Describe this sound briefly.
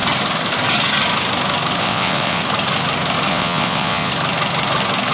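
Nissan QD32 four-cylinder diesel engine, out of the vehicle, idling steadily.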